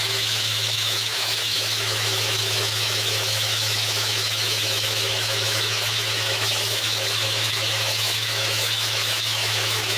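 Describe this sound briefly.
Handheld orbital sander with coarse sandpaper running steadily against the edge of a dense ipe hardwood hoop, rounding it toward final shape: a constant hiss over a steady low motor hum.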